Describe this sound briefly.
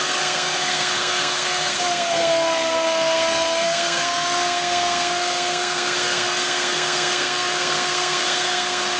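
Wet/dry shop vacuum switched on, its motor whine rising to a steady pitch over a strong rush of air as the hose sucks the sand-like media out of a fiberglass water softener tank.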